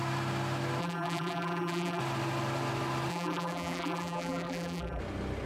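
Diesel engine of a Cat D3K crawler dozer running steadily under load while it pushes snow, its pitch dropping as it throttles down about four seconds in.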